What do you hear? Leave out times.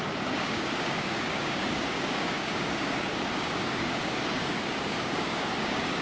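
Burney Falls' water rushing and splashing down a cliff face in many separate streams, a loud, unchanging roar of falling water.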